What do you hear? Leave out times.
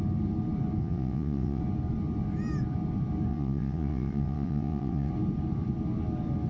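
Cabin noise of a Boeing 777-300ER climbing after takeoff, heard from a seat over the wing: a steady roar from its GE90-115B engines.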